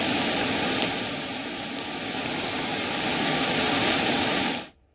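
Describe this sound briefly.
A waterfall swollen by continuous heavy rain, with muddy floodwater pouring over the rock as a steady rush.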